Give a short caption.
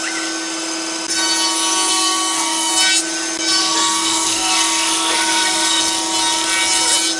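Woodworking power machines working a hardwood panel.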